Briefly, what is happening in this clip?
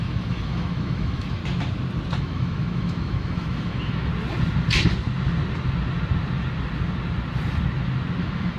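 Passenger train running at speed, heard from inside the car: a steady low rumble of wheels on the track, with a few sharp clicks.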